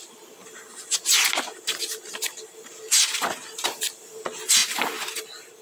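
Paper pages of a book being turned by hand: three soft rustling swishes about two seconds apart, with lighter handling rustles in between.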